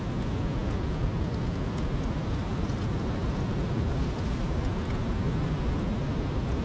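Steady wind noise on the microphone: an even, low rumbling hiss with no separate events.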